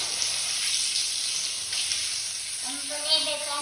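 Fish pieces frying in hot ghee in a frying pan, sizzling steadily with the ghee spattering. A soft voice comes in near the end.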